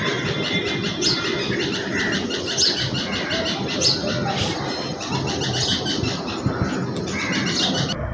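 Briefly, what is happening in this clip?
A flock of small birds chirping.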